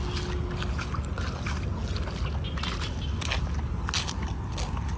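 Steady low wind rumble on the microphone, with irregular short scrapes and clicks of footsteps on a wet concrete road; the two sharpest come about three and a half and four seconds in.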